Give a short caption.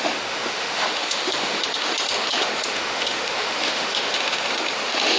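Light clicking and clinking of metal rope gear, with rustling as a caver handles harness and rope.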